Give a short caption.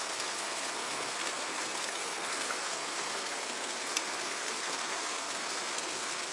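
Steady rush of a fast-flowing stream running over rocks.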